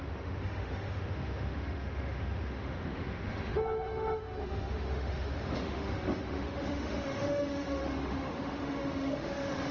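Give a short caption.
Amtrak GE Genesis P42DC diesel locomotive running as it approaches and passes.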